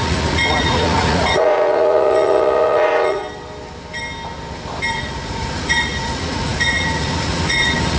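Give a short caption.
Amtrak GE Genesis P42DC diesel locomotive sounding its Nathan K5LA five-chime horn.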